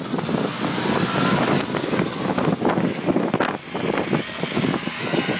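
Polaris ATV engine running as it ploughs through deep snow, passing close and then pulling away, with blizzard wind buffeting the microphone in a rough, choppy rush.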